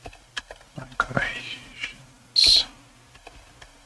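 Computer keyboard typing: a scattering of individual keystrokes. A short breathy hiss about two and a half seconds in is the loudest sound, with softer breathy mouth sounds just before it.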